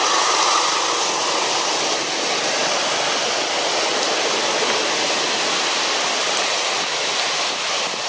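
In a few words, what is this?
engine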